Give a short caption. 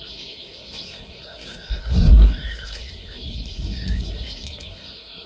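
Outdoor rural ambience: small birds chirping now and then over a steady high hiss.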